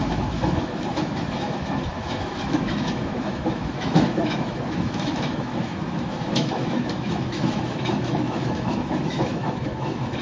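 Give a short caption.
Clayton and Shuttleworth steam traction engine on the move, its motion and iron wheels clanking and knocking on the road.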